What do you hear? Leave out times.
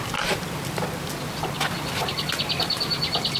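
Hands working wet clay, with scattered sharp pats and slaps as clay is pressed onto a banana-stem mould.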